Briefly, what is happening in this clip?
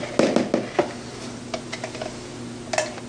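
A metal spoon scooping mayonnaise and knocking against a plastic mixing bowl: scattered clicks and taps.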